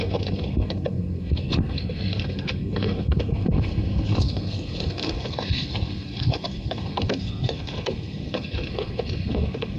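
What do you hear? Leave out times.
Small fish flapping and splashing in shallow water as they are tipped from a cut plastic bottle into a plastic bucket, with irregular sharp taps and patters throughout.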